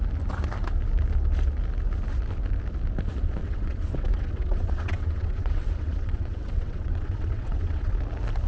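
Steady rain, with scattered sharp drop ticks over a low rumble.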